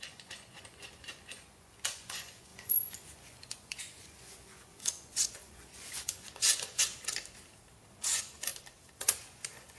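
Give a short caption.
Hand tools clicking and clinking on metal as a wrench works the bolts of a Peugeot Kisbee 4-stroke scooter engine's side cover, in irregular short clicks, some in quick runs.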